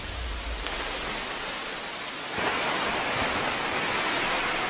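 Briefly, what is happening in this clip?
Steady rush of a waterfall pouring into a pool.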